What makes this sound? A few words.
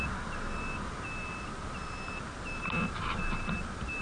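turn-signal buzzer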